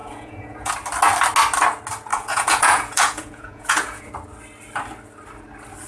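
Clear plastic food pack crackling and clicking as it is handled, with a dense run of crackles lasting about two and a half seconds and then a few single clicks, over a faint steady low hum.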